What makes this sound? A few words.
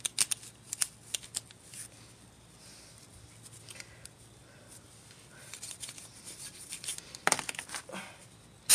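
aerosol spray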